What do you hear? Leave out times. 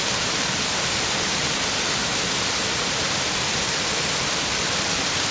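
Small creek waterfall, partly iced over, rushing steadily as water pours over an icy rock ledge.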